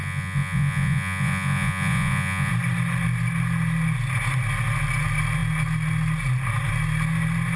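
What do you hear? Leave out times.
Side-by-side utility vehicle's engine running loud and steady as it drives a rough dirt trail.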